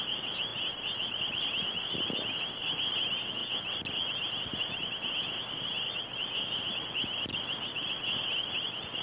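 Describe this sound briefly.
Chorus of many toads and frogs calling at once.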